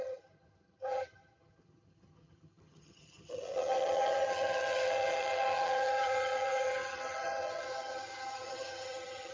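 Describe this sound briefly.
Steam whistle of Jeddo Coal Company #85, a 1928 Vulcan 0-4-0, blown in a long, long, short, long pattern: the grade-crossing signal.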